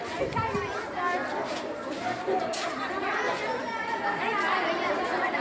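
Several voices talking at once: indistinct chatter of overlapping voices, with no single speaker standing out.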